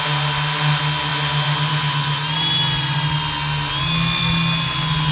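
Multirotor drone's electric motors and propellers running, heard from a camera mounted on the frame: a steady low hum under a high whine that wavers up and down in pitch about halfway through as the motor speeds change.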